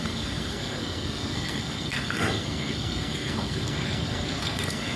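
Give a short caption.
A ladle knocking and clinking against a metal cooking pot while fish pieces are added to the broth.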